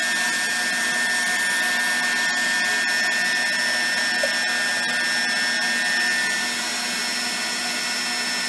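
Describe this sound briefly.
Steady whirring hiss of the vacuum source feeding a player-piano pouch dishing tool, running throughout.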